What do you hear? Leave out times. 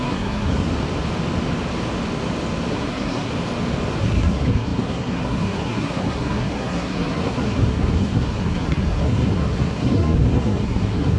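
Steady outdoor background rumble of distant city traffic.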